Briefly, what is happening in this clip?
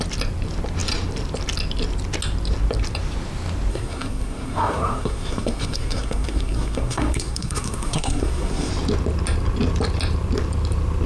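Close, faint chewing of dried candied wild pear (dolbae jeonggwa) slices: irregular small crunches and mouth clicks over a low steady hum.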